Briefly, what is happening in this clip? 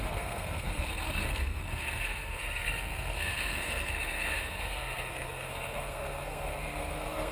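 Car on slick tyres driving along tarmac, heard from beside its front wheel: heavy wind buffeting on the microphone and tyre and road noise, with the engine note rising and falling underneath.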